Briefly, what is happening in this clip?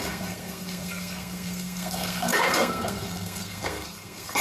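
Dishes and utensils clinking and knocking at a kitchen sink, with water running from the tap.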